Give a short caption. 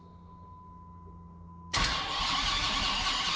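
Twin-turbo Viper V10 turned over on its starter without firing, in three cranks.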